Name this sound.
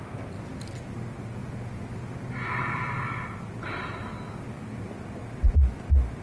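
patient simulator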